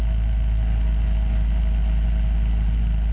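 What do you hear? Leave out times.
Boat motor running under way as a loud, steady drone.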